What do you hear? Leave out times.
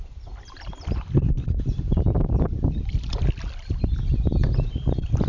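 Kayak being paddled on calm water.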